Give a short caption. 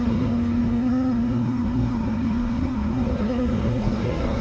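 A 2013 Trane XB13 4-ton heat pump's outdoor unit running in its defrost cycle, the compressor giving a steady hum.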